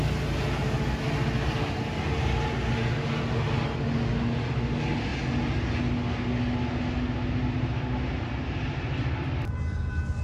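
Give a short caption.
Metra commuter train's EMD F40PH diesel locomotive and cars moving away along the track: a loud low engine rumble with steady rail and wheel noise.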